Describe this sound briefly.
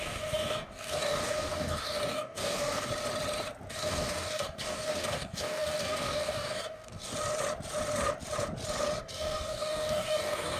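A hand-held gouge cutting a large wood blank spinning on a wood lathe: a continuous shaving, scraping noise with many short breaks, over the lathe's steady motor hum.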